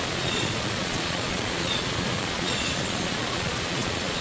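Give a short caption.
Steady rain falling on forest leaves and a wet paved road, an even hiss.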